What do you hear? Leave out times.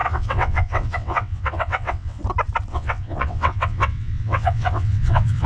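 A flock of backyard chickens, hens and a rooster, clucking in a dense, overlapping chatter while feeding. A steady low hum runs underneath.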